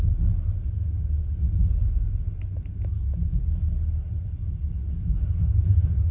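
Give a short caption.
Steady low rumble of a passenger train running along the track, heard from inside the carriage.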